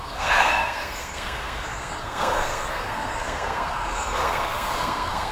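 Wind buffeting an action camera's microphone on a moving road bike, a steady low rumble, with tyre hiss on the wet road that swells about two seconds in.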